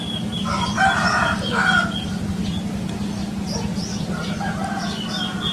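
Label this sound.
rooster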